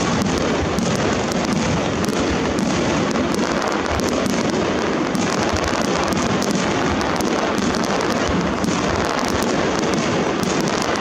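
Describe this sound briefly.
Grand star mine fireworks finale: a continuous rapid-fire barrage of aerial shells, the bursts and crackling stars overlapping into a steady loud din that is cut by countless sharp reports.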